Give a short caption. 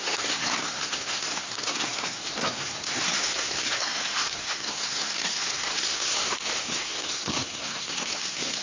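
Food sizzling in oil inside an opened aluminium foil packet, a steady hiss with scattered sharp pops and crackles, and the foil crinkling now and then as it is stirred.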